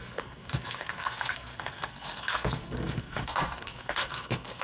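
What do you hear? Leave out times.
Cardboard and plastic packaging of a toy blind pack being handled and torn open: irregular crinkling, tearing and small plastic clicks.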